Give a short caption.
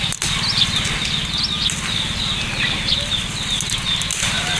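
Rustling of leafy cha-om (climbing wattle) shoots and a scatter of sharp clicks as they are handled and picked by hand, with faint high bird chirps in the background.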